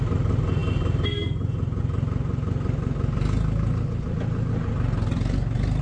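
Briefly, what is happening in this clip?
Farmtrac tractor's diesel engine running steadily while the tractor drives along, heard from the driver's seat, with a few brief clicks and rattles over it.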